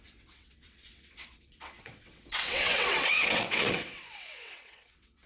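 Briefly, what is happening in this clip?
DeWalt 20V MAX cordless impact driver driving screws into tilt-tray hinge brackets inside a sink-base cabinet.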